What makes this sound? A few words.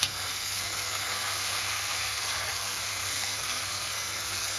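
frying pan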